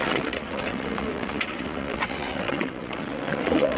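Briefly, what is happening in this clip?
Scattered knocks and clicks of seats being handled and taken out inside a small minivan, over a steady low rumble.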